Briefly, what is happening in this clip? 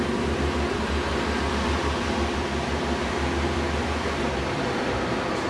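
Pacer diesel railbus pulling out of the platform, its underfloor diesel engine running hard with a low, rapid throb.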